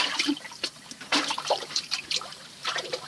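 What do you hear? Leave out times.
Hands splashing and scooping in shallow muddy water while groping for fish, in short irregular splashes and drips.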